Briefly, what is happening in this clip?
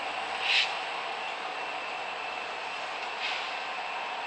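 Union Pacific freight train of boxcars rolling past.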